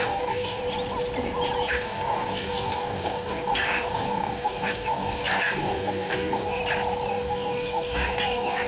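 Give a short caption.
Steady chorus of frogs at a waterhole, a constant tone with a pulsing trill under it, overlaid by many short, high bird chirps.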